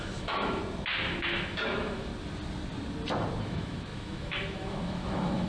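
Pool balls clicking as a shot is played: the cue tip striking the cue ball, then sharp knocks of the balls hitting one another, about six faint clicks spread over four seconds.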